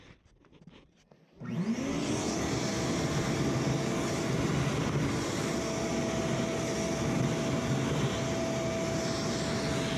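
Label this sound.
vacuum cleaner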